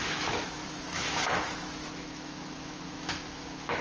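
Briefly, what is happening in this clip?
Chef's knife chopping red onion on a wooden cutting board.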